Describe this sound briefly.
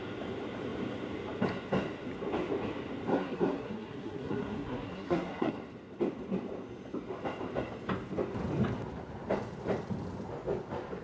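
Ride noise inside a JR 211-series electric train on the move: a steady rumble with the clickety-clack of wheels over rail joints.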